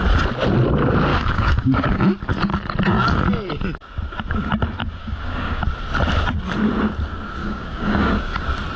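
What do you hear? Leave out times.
Seawater splashing and sloshing close around the microphone as a surfer paddles a surfboard out through broken whitewater, with arm strokes slapping the water in irregular surges.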